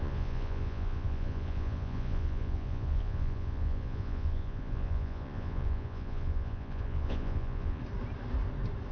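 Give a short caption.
Steady low rumble of wind buffeting a GoPro Hero 10 Black's microphone as a bicycle rides along.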